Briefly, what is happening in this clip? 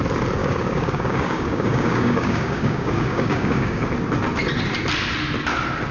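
Skateboard wheels rolling over brick pavers, a continuous rumble, broken by a few sharp knocks of the board.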